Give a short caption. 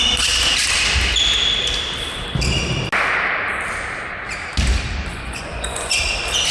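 Table tennis ball struck back and forth in a rally, a string of sharp separate clicks off bats and table, ringing in a large hall. Short high squeaks come between the hits.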